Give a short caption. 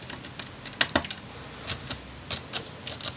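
Small Phillips-head precision screwdriver backing out the laptop cooling fan's three retaining screws: a run of light, irregular clicks and ticks.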